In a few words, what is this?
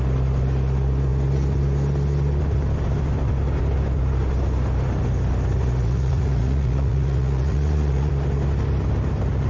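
motorcycle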